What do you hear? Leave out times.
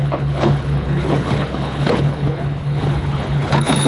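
Sailboat under way at speed: wind and rushing water, with a steady low hum beneath and a few sharp knocks.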